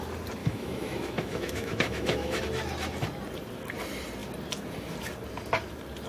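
Fillet knife working under the skin of a striped bass fillet on a plastic cutting board: faint scattered ticks and light scraping over a steady low hum.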